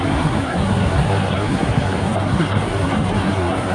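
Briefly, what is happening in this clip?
Steady, deep bass-heavy brown noise, an even rumbling hiss with no swells or breaks. The uploader presents it as beach surf recorded from indoors.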